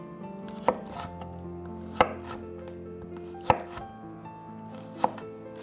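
A chef's knife chopping garlic cloves on a wooden cutting board: four sharp knocks, about a second and a half apart.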